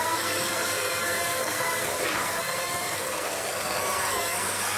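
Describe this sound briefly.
Electric hand mixer beating cake batter in a stainless steel bowl.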